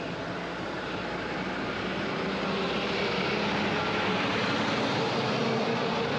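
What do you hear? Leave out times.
Wind and road noise from riding a bicycle along a road, with a heavy truck with a flatbed trailer overtaking.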